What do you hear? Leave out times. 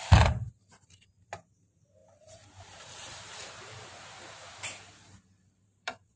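Handling noise from a car stereo's wiring harness and cables being moved about.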